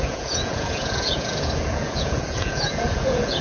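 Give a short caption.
Small birds chirping over and over with short, high, falling calls.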